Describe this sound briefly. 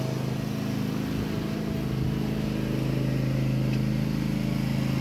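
Gravely zero-turn riding mower's engine running steadily while mowing.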